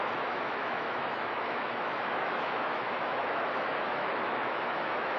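CB radio receiver on channel 28 (27.285 MHz) giving a steady static hiss between skip transmissions, with no station coming through.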